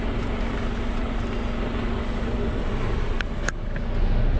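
Expedition truck's diesel engine running, heard from inside the cab, as the truck is put in gear and pulls away, growing louder just after four seconds in. Two sharp clicks about three and a half seconds in.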